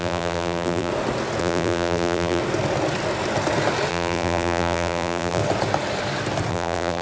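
Piko HO-scale Mat '56 model train running along the track: a steady whirring rumble of motor and wheels on rail, with a few light clicks about five to seven seconds in.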